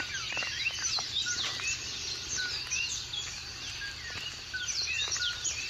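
Dawn chorus: many birds singing and calling at once, a dense tangle of quick chirps and whistling sweeps.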